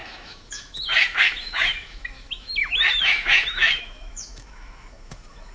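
Palm cockatoo calling: two bursts of harsh, screechy calls, each about a second long, one starting about a second in and the other about three seconds in, with a couple of short whistles between them.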